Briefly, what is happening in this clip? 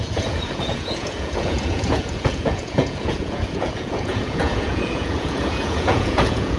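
Passenger train of the Pune–CSMT Intercity Express running, with a steady rumble and wheels clicking over the rail joints.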